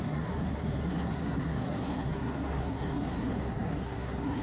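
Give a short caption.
Meteor hydrofoil passenger ship running at speed on its foils, a low engine rumble under the rush of water and waves, with wind on the microphone.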